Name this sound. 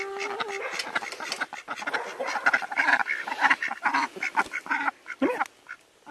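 poultry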